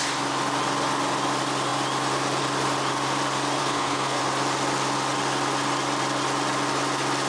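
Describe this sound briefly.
Fire apparatus engine running steadily at a constant speed, with a steady rushing hiss alongside.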